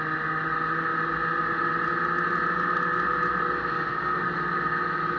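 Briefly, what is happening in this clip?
Ski-Doo MXZ snowmobile engine running under way, its pitch rising slowly and evenly as the sled gathers speed, with a steady high whine over the engine note.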